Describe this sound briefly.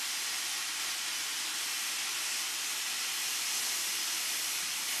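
CNC plasma torch cutting and bevelling a large-diameter steel pipe: the plasma arc gives a loud, steady hiss.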